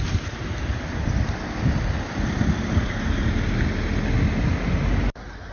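Wind buffeting the phone's microphone: a gusty, uneven low rumble with a faint rushing haze above it, cut off suddenly near the end.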